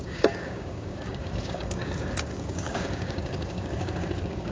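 Steady low rumble of a small boat's engine running, with one sharp click about half a second in.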